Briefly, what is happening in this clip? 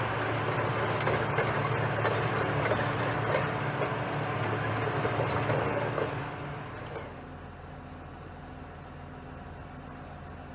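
Diesel engine of a Laurini Muletrax 2500 crawler track carrier running under load as the machine travels, with the clatter of its steel tracks.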